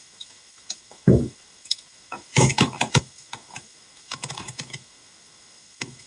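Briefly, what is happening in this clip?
Typing on a computer keyboard.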